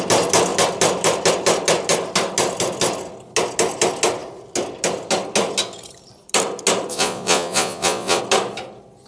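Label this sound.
hammer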